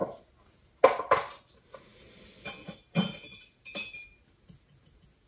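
Sharp taps from handling plastic culture containers, then a cluster of ringing clinks about two and a half to four seconds in as long steel forceps are drawn out of a glass jar.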